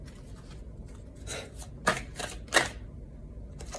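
Tarot cards being shuffled by hand: a string of short papery crackles and flicks, loudest a couple of times near the middle.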